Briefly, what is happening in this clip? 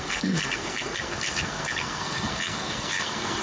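Mallard ducks quacking in a quick run of short calls.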